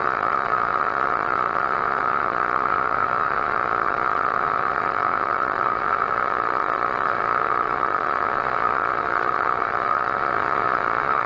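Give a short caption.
Powered paraglider's engine and propeller running steadily at cruise in flight.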